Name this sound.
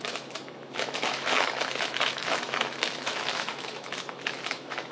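stuffing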